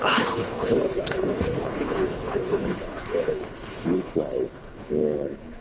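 A bird calling, a few short low calls in the second half.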